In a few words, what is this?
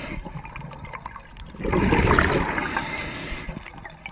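diver bubbles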